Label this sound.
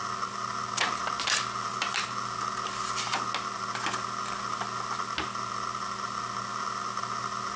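paper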